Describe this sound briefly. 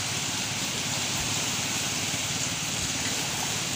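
Steady outdoor ambience by a calm sea: an even wash of noise with a faint, low, steady hum under it.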